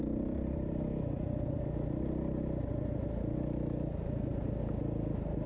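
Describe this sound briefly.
2022 Beta 390 RR-S enduro motorcycle's single-cylinder four-stroke engine running under way, its revs rising and falling over and over as the throttle is worked.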